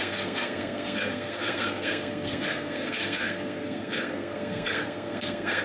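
Bare feet brushing and scuffing on carpet as a boxer steps and shuffles in stance: a run of soft, irregular scrapes, a few a second.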